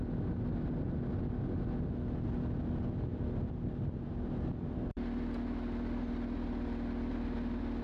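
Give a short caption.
Speedboat engine running at a steady pitch, heard from on board, with the rush of wind and water.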